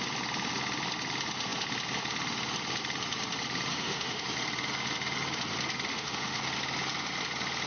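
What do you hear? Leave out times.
Small engine of a walk-behind self-propelled soybean reaper running steadily while the machine cuts through the crop.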